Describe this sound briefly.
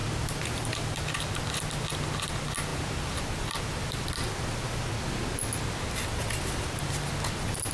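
Small screwdriver turning out the tiny side screws of a laptop hard drive's steel mounting bracket: light, irregular metallic clicks and ticks, with a few sharper ones.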